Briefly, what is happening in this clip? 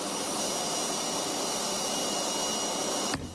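Homemade gas turbine built from a Holset WH2D turbocharger.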